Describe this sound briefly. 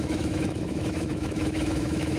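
Outrigger fishing boat's engine running steadily at one even pitch.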